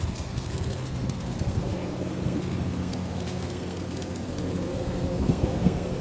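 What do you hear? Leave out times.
Wind buffeting an outdoor microphone: a low rumble that rises and falls unevenly, over a faint steady hum.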